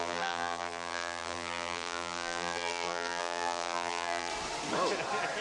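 Children and adults chattering, with no single voice clear, over a steady rushing hiss.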